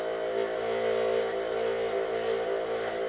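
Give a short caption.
Benchtop scroll saw running steadily, its blade cutting curves in thin 5 mm plywood.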